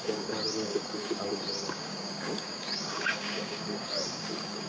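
Steady high-pitched insect chorus with a short rising chirp repeating about once a second. Faint low calls sound in the first second and a half, and there is a single sharp click about three seconds in.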